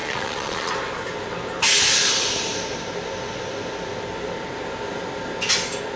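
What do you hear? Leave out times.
Steady hum of an M7 railcar heard inside its small restroom, broken by about eight short hisses.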